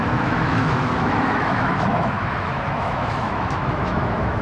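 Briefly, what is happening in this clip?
Steady road traffic noise, cars going by.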